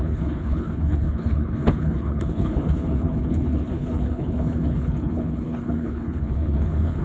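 Car cabin noise while driving slowly on a narrow road: the engine and tyres make a steady low rumble. A steady hum comes in about two seconds in and stops about six seconds in.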